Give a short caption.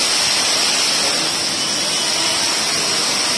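High-pressure water jets of an automatic underbody car wash machine spraying up against a car's underside.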